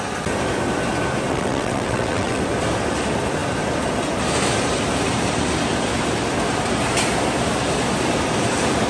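Steady mechanical noise of a rebar rolling mill running, getting louder about half a second in, with a few faint metallic ticks.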